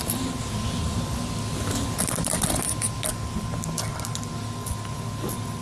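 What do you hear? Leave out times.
Small metal tools and objects being handled on a workbench: a sharp click.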